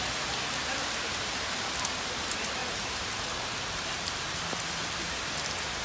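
Rain falling steadily onto a flooded street and wet pavement: an even hiss with a few faint drop ticks.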